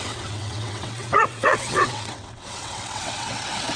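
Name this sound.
RC car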